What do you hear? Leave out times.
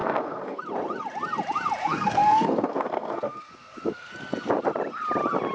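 Several emergency-vehicle sirens sounding together from a convoy of CFA fire trucks and a lead utility vehicle responding.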